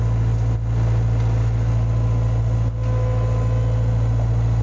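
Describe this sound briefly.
Skid-steer loader engine running steadily under work, heard from inside the cab.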